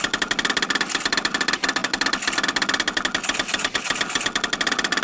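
Desktop FDM 3D printer printing: its stepper motors give a steady whine over a fast run of ticks as the print head and bed shuttle back and forth.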